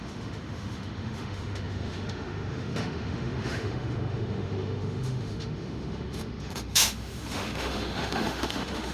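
Steady low rumble with grain-handling noises at a chain-hung beam balance: one sharp knock about six and a half seconds in, then a short rush of noise near the end as the metal scoop and scale pan are worked.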